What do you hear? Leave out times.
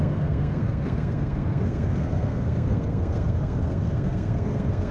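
Kawasaki Versys 650's parallel-twin engine running through a Giannelli aftermarket exhaust on the move.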